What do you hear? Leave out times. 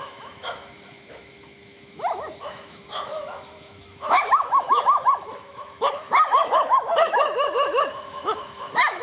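Dogs barking in bouts.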